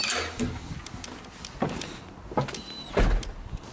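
Camera handling noise while walking through a doorway, with scattered clicks and knocks, a brief high squeak at the start and a strong low thump about three seconds in.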